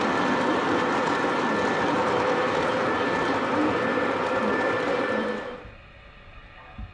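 Lighted model train cars rolling past close by on three-rail track: a loud, steady whirring clatter of wheels on rail with a faint whine. About five and a half seconds in it drops away sharply, leaving a quieter steady hum.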